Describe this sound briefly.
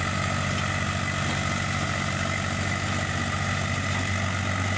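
Eicher tractor's diesel engine running steadily at raised revs, with a high whine above the engine note, while it tips its loaded trailer.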